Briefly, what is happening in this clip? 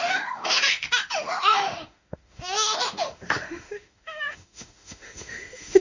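A baby laughing hard: runs of high belly-laugh bursts with short breaks between them.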